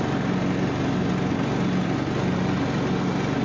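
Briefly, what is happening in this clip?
Craftsman T1200 lawn tractor's engine running steadily while driving and mowing.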